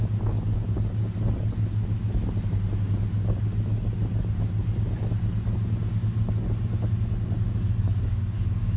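Motorboat engine running at a steady low hum, heard on board over water, with a half-second dropout right at the start.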